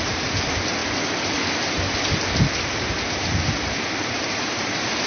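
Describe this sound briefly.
Heavy rain pouring steadily onto corrugated roof sheeting overhead, a dense even hiss with a few brief low thumps.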